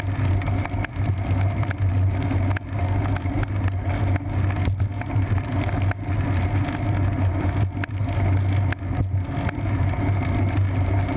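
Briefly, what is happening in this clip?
Road noise picked up by a seat-post-mounted GoPro Hero 2 on a bicycle riding over wet pavement: a steady low hum with frequent small knocks from bumps in the road.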